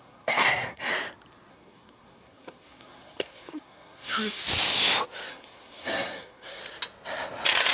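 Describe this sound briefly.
A man breathing hard through a set of barbell Jefferson curls.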